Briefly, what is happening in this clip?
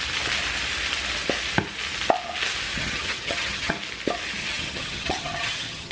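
Hot food sizzling in a frying pan while a wooden spoon stirs and scrapes it out into a bowl.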